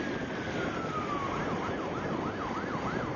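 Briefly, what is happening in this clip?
Emergency-vehicle siren: a slow wail that dips, rises and falls again.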